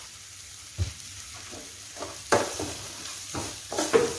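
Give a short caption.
A steel spoon scrapes and clinks irregularly against a stainless steel kadai while stirring sliced onions and dried red chillies frying in oil. A steady sizzle from the hot oil runs underneath.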